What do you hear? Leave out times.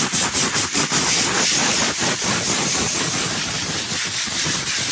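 Compressed gas hissing out of an open-ended hose at full cylinder pressure, with no regulator, as it is blown through a refrigeration condenser coil to blast out packed dirt. The hiss is continuous and loud, wavering as the hose moves along the fins.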